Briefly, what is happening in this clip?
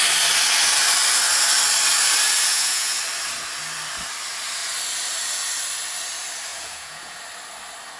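Steam locomotive, LNER A4 Pacific 60009, hissing steam as the train moves off.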